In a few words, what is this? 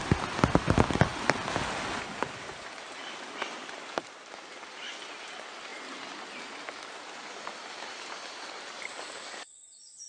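rain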